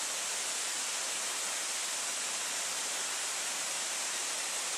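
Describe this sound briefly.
La Fortuna waterfall, a tall jungle cascade dropping about 70 m, plunging into its pool.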